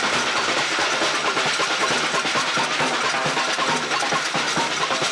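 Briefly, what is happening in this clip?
Samba percussion band drumming a dense, steady rhythm, loud and harsh on the camcorder's microphone.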